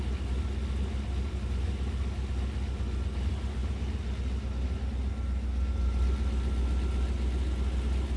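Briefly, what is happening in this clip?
A 329 cu in big-bore short-stroke small-block Chevy V8 (400 block, 283 crankshaft) on an engine dyno, pulling loud at full throttle with its pitch slowly rising.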